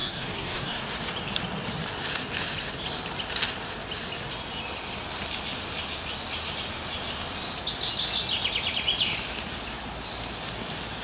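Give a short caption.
Woodland ambience.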